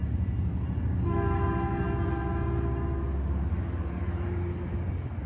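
Metrolink commuter train's bilevel coaches running past at close range with a steady low rumble, and the train's horn sounding one long chord of about two seconds, a little over half a second in.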